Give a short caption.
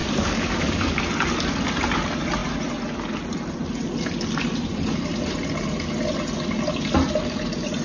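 Hot pasta water pouring and splashing from a steel pot through a colander into a stainless steel sink as boiled pasta shells are drained, with a few short knocks along the way.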